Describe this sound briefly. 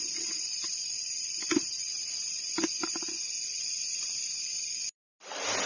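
Shallow creek water rushing and splashing steadily around a wader's feet, under a continuous high-pitched hiss.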